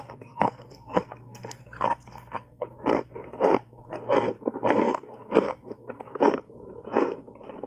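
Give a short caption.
Dry block ice coated in matcha and milk powder being bitten and chewed close to the microphone.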